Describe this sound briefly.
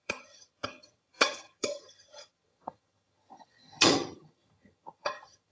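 White ceramic plates knocking and clinking together as ground spices are tapped off one plate into another: about eight sharp knocks at uneven intervals.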